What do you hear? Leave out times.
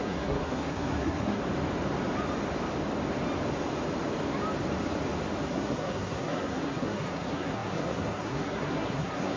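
Steady rushing airport ambience: the even rumble of distant jet engines on taxiing airliners, mixed with wind on the microphone.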